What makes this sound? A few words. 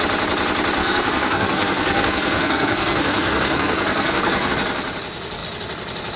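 bandsaw mill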